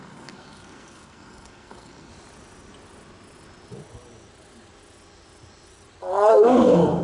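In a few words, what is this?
tiger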